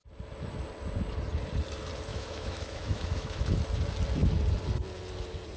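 Wind buffeting a phone's microphone: an uneven low rumble that rises and falls in gusts.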